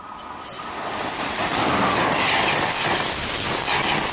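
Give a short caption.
Amtrak Northeast Regional passenger train, led by an AEM-7AC electric locomotive, passing close at speed. The rushing rail noise swells as it approaches.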